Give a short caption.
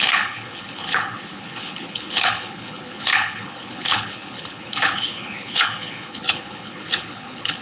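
Kitchen knife chopping fresh mint leaves on a wooden cutting board.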